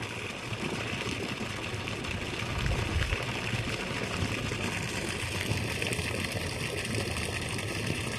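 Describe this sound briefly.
High-pressure water jet from a steel pipe nozzle fed by a lawn irrigation pump, hissing steadily and splashing on dock decking.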